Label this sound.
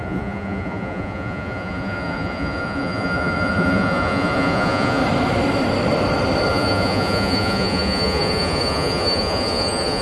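train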